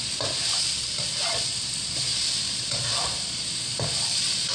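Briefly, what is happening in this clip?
Enoki mushrooms and garlic sizzling steadily in hot oil in a non-stick wok, stir-fried with a plastic spatula that scrapes and taps against the pan at irregular moments.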